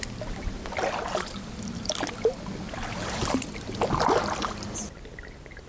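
Kayak paddle strokes: a double-bladed paddle dipping and splashing through lake water in irregular strokes. The sound drops suddenly to much quieter about four and a half seconds in.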